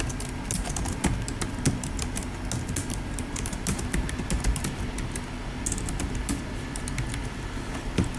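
Computer keyboard typing: faint, irregular keystrokes, a few a second, in short runs as a line of code is entered.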